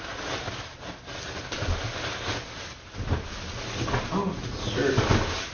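Tissue paper rustling and crinkling as a present is unwrapped, with a brief voice near the end.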